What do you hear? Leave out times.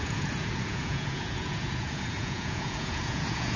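Street traffic at a busy intersection.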